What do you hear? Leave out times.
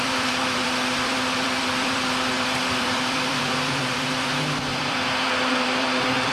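Vacuum running steadily with a constant hum, drawing air through a hose whose nozzle is set at the entrance of a baldfaced hornet nest to suck up returning hornets.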